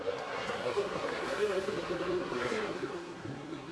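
Racing motorcycle engines running, several engine notes overlapping, with one note sliding down in pitch through the middle.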